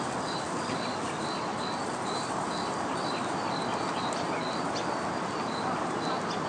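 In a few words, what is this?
cricket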